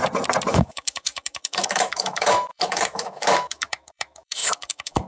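Rapid, irregular clatter of keys being hit, like fast typing or button-mashing, with a few heavier clacks at about one-second intervals.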